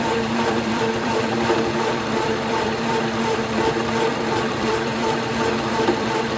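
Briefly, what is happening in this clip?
South Bend metal lathe running.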